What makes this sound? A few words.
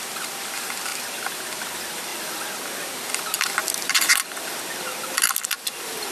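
handling noise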